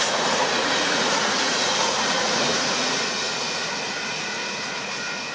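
Covered hopper cars of a freight train rolling past on the rails: a loud, even rush of wheel and car noise that fades from about halfway through as the last car goes by, with a few faint steady high tones coming in near the end.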